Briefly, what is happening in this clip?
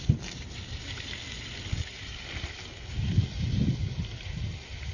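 Steady jet of water from a garden hose hissing and splashing onto bare soil.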